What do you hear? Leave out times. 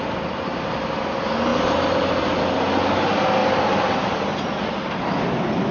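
Heavy diesel dump trucks and earthmoving machinery running.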